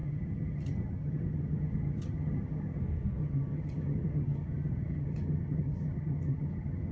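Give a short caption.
Class 331 electric multiple unit running at speed, heard from inside the passenger saloon: a steady low rumble of wheels on track with a faint steady whine above it and occasional light clicks.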